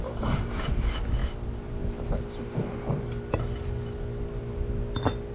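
Rubbing and scraping of a pipe and a concrete paver being pressed and slid over a loose gravel-and-sand paver base, with a few sharp scrapes and clicks, over a steady low hum.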